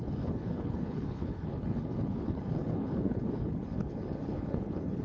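Wind rushing steadily over the microphone of a camera moving along a road, a low rumbling noise with no distinct tones.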